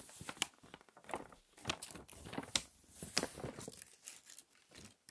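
Loose glossy magazine pages being handled and turned over, the paper crinkling and rustling in a string of irregular crackles that thin out near the end.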